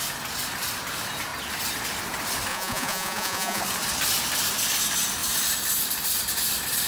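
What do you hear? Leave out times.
Motor-vehicle traffic.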